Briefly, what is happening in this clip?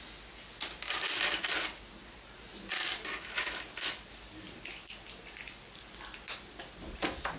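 Small plastic Lego pieces clicking and clattering as they are picked through on a tabletop, with the plastic parts bag crinkling.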